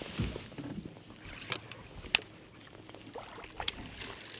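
A hooked bass splashing at the surface beside a boat as it is netted: a brief wash of splashing, then a few sharp knocks and clicks of tackle and net against the boat.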